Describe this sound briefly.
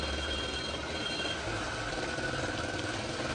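A steady low mechanical rumble with a faint high whine.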